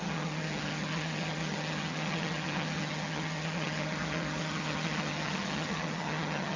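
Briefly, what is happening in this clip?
Vehicle engine running steadily: a loud, even drone with a strong low hum that does not change in pitch.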